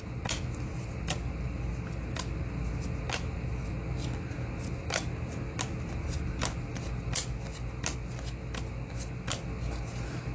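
Baseball cards being flipped through by hand in a stack, each card moved with a short, sharp click or snap at irregular intervals, roughly one a second, over a faint steady low hum.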